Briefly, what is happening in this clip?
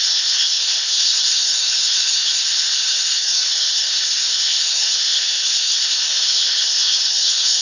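A steady, high-pitched chorus of insects buzzing without a break, loud and unchanging throughout.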